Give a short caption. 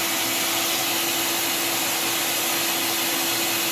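Wolf Gourmet blender motor, with no jar fitted, running through its preset purée program.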